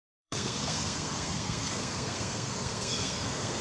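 Steady outdoor background rumble and hiss, cut to dead silence for about half a second at the start. A faint high chirp comes about three seconds in.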